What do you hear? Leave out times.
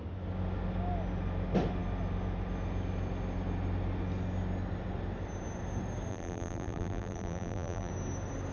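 Diesel engines of heavy military recovery trucks running steadily.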